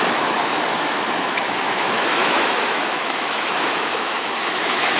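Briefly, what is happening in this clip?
Water from a simulated storm surge washing over sand and around small scale-model flood-barrier boxes.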